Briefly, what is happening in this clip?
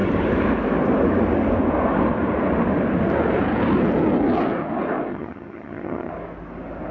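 Jet noise from Dassault Rafale fighters' twin Snecma M88 turbofans as they fly past overhead, a loud, continuous roar.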